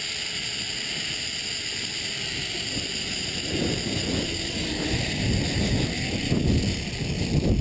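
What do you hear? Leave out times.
Zip-line trolley pulleys running along the steel cable.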